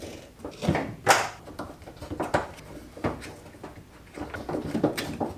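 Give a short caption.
Irregular knocks, clicks and rattles of gear-shift cables and their fittings being handled and fed along a bare sheet-steel car body tunnel, with metal tapping on metal now and then.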